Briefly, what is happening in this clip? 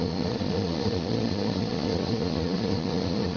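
Cabin noise inside an Airbus A320-232 on final approach: the steady rush of its IAE V2500 engines and airflow, with a steady hum.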